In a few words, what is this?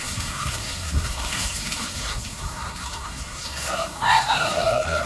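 duck splashing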